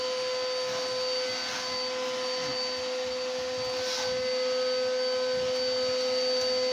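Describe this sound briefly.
Industrial vacuum motor running with a steady whine.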